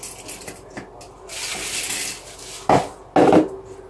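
Manual pull-cord food processor loaded with cornflakes being handled: a soft rustle, then two sharp plastic clatters about half a second apart near the end.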